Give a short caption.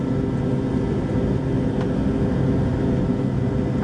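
McDonnell Douglas DC-9-51's rear-mounted Pratt & Whitney JT8D turbofans at takeoff thrust during the takeoff roll, heard from inside the cabin.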